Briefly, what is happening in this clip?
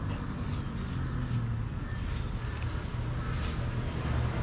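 Busy street-food ambience: a steady low rumble of road traffic, with faint background voices and scattered short clinks.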